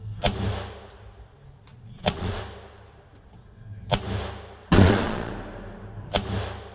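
Tanfoglio Combat Sport 9x19 pistol firing single shots about two seconds apart, each shot followed by a ringing tail. There are five shots in all; the loudest comes about four and a half seconds in.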